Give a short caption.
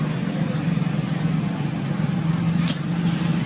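People talking over a steady low motor hum, with a couple of sharp clicks.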